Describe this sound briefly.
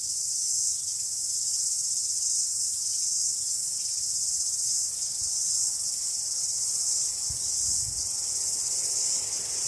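Continuous high-pitched chorus of insects, steady and even throughout, with faint irregular low rumbles underneath.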